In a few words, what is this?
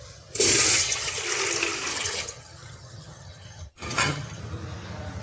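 water pouring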